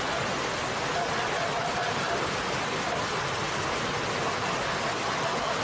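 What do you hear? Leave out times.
A steady rushing hiss throughout, with a few light scrapes of a blade on green bamboo.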